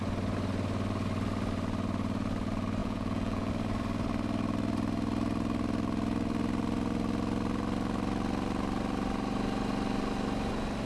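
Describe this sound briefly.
A vehicle engine running steadily.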